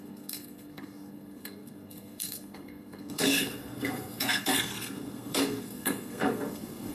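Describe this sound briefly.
A metal spoon stirs walnut kernels in a stainless steel pan, clinking and scraping against the pan at irregular intervals.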